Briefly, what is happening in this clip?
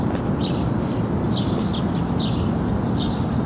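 Small birds chirping.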